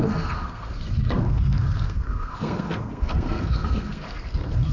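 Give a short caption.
Water sloshing and lapping against the side of a fishing boat.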